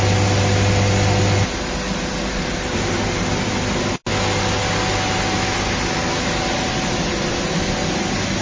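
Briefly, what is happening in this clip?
Single-stage back-pressure steam turbine and its generator running at load: a steady loud hiss and drone with a constant hum and a high steady whine.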